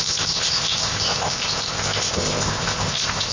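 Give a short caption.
Chopped garlic sizzling in hot olive oil in a wok, a steady crackle with many small pops.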